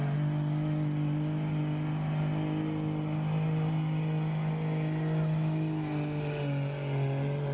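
Second-generation Dodge Ram's Cummins diesel straight-six at full throttle under heavy load, dragging a pulling sled. It gives a steady, loud high-rpm drone held at nearly constant pitch, dipping briefly about six and a half seconds in.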